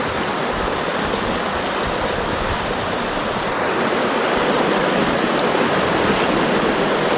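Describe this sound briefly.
Steady rush of a river flowing over rocks.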